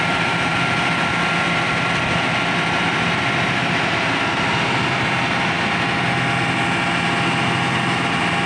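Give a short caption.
Large farm tractor's diesel engine idling steadily, a constant hum with a steady whine over it.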